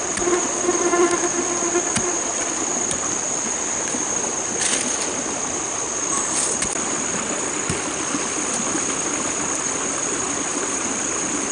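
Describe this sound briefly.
Insects droning on one steady high note.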